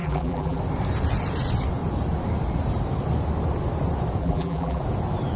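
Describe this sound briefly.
Outdoor pond-side ambience: a steady low rumble.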